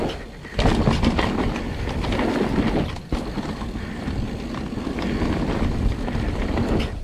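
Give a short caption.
Mountain bike descending a dirt trail: tyres rolling over the dirt and the bike rattling over bumps, with wind noise on the microphone. The noise swells and dips with the terrain, dropping briefly a few times.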